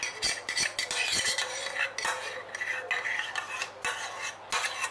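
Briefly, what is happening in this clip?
A spoon scraping and clinking against a small saucepan in quick, irregular strokes as thick cherry-syrup topping is scraped out.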